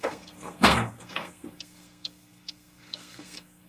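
A house's front door closing with a thud about a second in, followed by a few faint clicks.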